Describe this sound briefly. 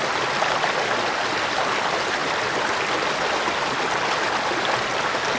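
Fast-flowing creek water rushing steadily, heard by a camera submerged in a small pool of the stream.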